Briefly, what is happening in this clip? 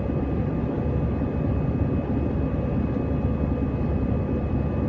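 Airbus A320 jet engines and airflow heard inside the cabin during the climb after takeoff: a steady, unchanging roar with a couple of thin steady whining tones over it.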